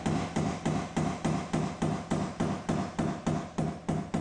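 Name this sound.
hammer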